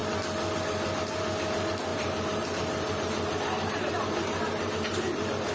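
An engine running steadily at an even speed, without revving.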